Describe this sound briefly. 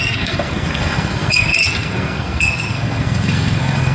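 A motor vehicle engine running with a steady low hum.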